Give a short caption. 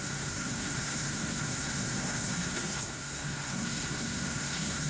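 Dental suction hissing steadily.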